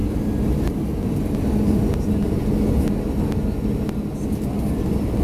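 Steady low rumble of engine and airflow inside the cabin of an Airbus A320-214 descending on approach, heard from a window seat beside its turbofan engine, with a steady low hum under it and a few faint clicks.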